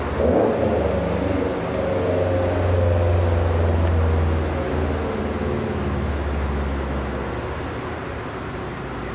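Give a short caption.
Metrolink diesel commuter train approaching.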